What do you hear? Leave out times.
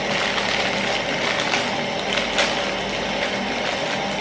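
Plastic instant-noodle packet crinkling as it is torn open, and the dry noodle block cracking and crackling in the hands.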